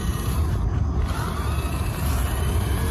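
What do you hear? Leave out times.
Traxxas TRX-6 6x6 RC crawler's electric motor and geared drivetrain whining faintly as it crawls along a dirt path, over a steady low rumble.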